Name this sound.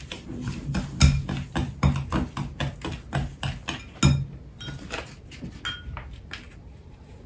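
whisk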